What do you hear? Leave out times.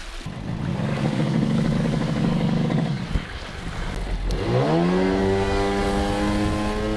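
Sea-Doo XP personal watercraft's two-stroke engine running with the jet pump churning water as it pulls away slowly.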